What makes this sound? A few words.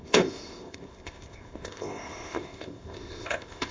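pull-start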